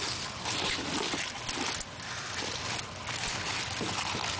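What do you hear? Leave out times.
Dry leaves and twigs crackling and rustling irregularly as a turtle walks through leaf litter.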